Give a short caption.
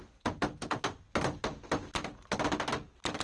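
Paintball markers firing in rapid, uneven bursts.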